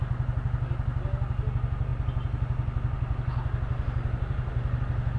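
Honda Click scooter's single-cylinder engine idling steadily, a fast, even low pulse.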